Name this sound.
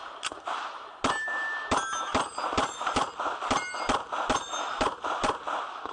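gunshot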